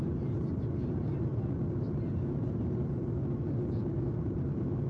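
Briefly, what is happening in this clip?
Steady, loud drone of engine and airflow noise inside the cabin of an Airbus A330-200 with Rolls-Royce Trent 700 engines in flight.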